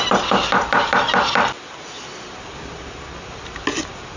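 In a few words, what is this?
knife chopping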